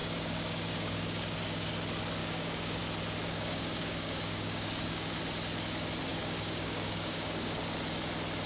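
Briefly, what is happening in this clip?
Orchard frost-protection wind machine running: the propane-fuelled engine at the tower base driving the two-bladed fan overhead, a loud, steady drone that does not change.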